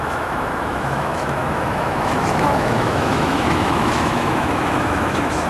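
A car driving along the street: steady engine and tyre noise that grows a little louder after about two seconds.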